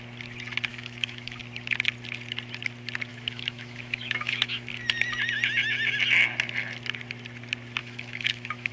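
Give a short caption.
Birds at a feeder keep up steady chirping and chattering over a constant low electrical hum.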